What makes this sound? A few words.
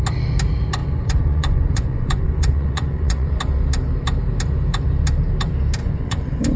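turn signal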